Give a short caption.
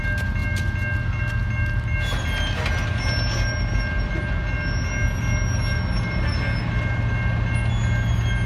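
Railroad crossing bell ringing steadily while the crossing signals are active, with a steady low rumble underneath as a freight train approaches.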